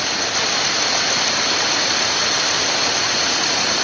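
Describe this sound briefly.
Steady high-pitched drone of insects, with a constant whine, over an even rushing hiss from a flooded, fast-flowing muddy river.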